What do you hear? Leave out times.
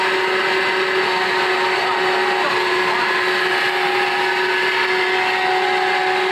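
Cross-flow micro-hydro turbine running steadily, a constant mechanical hum over the rush of water pouring out of its outlet.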